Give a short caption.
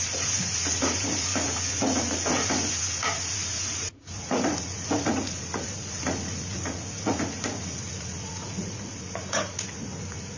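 Onions, green chillies and curry leaves frying in oil in a nonstick pan with a steady sizzle, while a spoon stirs them and knocks and scrapes against the pan in many short clicks.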